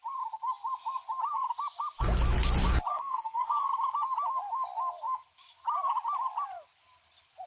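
A bird singing in quick runs of short, repeated arched notes, pausing between phrases. About two seconds in, a loud burst of noise cuts across it for just under a second.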